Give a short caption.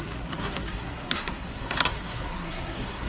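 A steady low background rumble.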